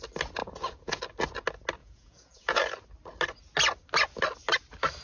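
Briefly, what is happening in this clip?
Kitchen knife chopping onion on a plastic cutting board.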